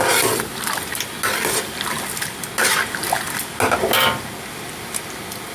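A spatula stirring and scraping around a wok of boiling palm-sugar syrup with dissolving white sugar, in a string of irregular scrapes and knocks against the pan, the loudest a little under four seconds in.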